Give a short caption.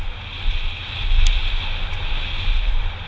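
Wind buffeting a head-mounted camera's microphone as a mountain bike rolls down a dirt trail, a gusting rumble over a steady hiss of tyre and trail noise.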